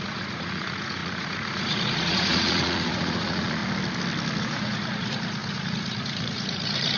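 Zlin trainer aircraft's propeller engine running steadily while taxiing on grass, swelling louder about two and a half seconds in and again near the end.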